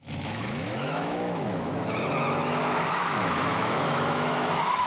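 Race car engine revving, its note rising and falling twice, under loud tyre squeal; it starts abruptly and cuts off near the end.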